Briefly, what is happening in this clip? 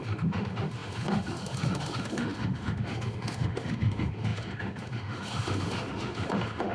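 Outboard motor running steadily at trolling speed on a small fishing boat, with a few light knocks from handling gear on board.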